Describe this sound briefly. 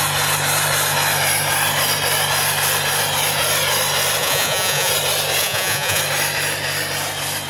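Jeep Grand Cherokee engine held at steady high revs while its tyres spin and churn in deep snow, the SUV stuck. The engine note stays at one pitch, with a rough hiss of spinning tyres over it.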